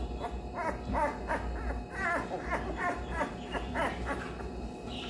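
A 12-day-old basset hound puppy whining in a string of short, high cries that each slide down in pitch, about two or three a second, starting about half a second in and fading out before the end.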